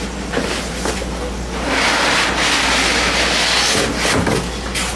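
Paper and cardboard rustling and scraping as a yellow paper envelope is pulled out of an opened cardboard shipping box. The rustle is loudest in the middle, with a couple of sharp clicks.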